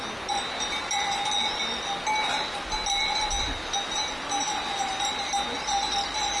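Bells on grazing cows ringing unevenly as the cows move, the same ringing note struck again a few times a second. Small bird chirps come in during the second half.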